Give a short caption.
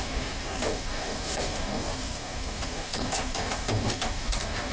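A plastic zip tie being threaded and pulled tight to hold a case fan inside a computer tower. The tie and the plastic parts give scattered sharp clicks.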